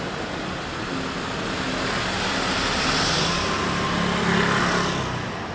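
A road vehicle passing close by on a busy city street. Its engine and tyre noise swells, peaks about two and a half to four and a half seconds in, then fades away over the steady traffic hum.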